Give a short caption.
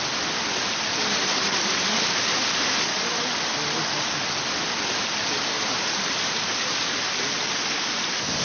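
Steady rushing noise of rain and running water.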